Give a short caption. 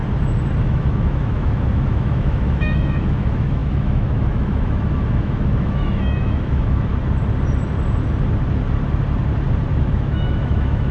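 Downtown street traffic with a steady low engine hum from idling vehicles.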